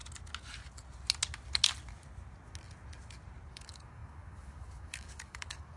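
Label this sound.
handling noise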